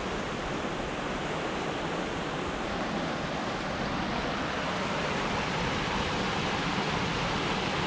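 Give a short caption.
Mountain creek rushing and splashing over rocks in small cascades.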